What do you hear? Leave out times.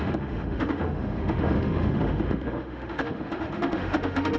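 Wind buffeting the microphone over the low rumble of a moving boat's engine.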